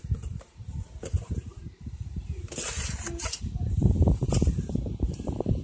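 Handling noise: a cardboard product box rustling in the hands, with a few short scuffs, and a low, uneven rumble on the microphone that grows louder over the last two seconds.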